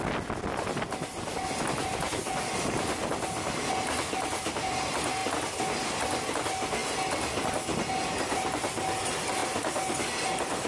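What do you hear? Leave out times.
Freight train behind an EF64 electric locomotive rolling past, its container and tank wagons clattering over the rail joints, with wind buffeting the microphone.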